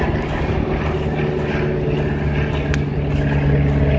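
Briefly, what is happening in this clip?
An engine running steadily.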